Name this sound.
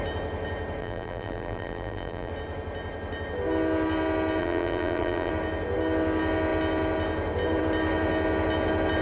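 train horn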